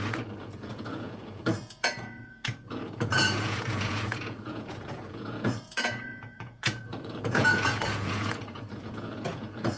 Murvica Zapad, Brewery Brlog, Murvica, Croatia - Brewery
putting labels on bottles and packing them in boxes